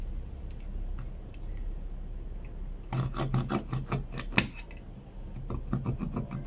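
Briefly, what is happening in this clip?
Metal pick scraping old adhesive residue off the edge of a Realme C3 phone's metal mid-frame, cleaning the channel so the new LCD will seat.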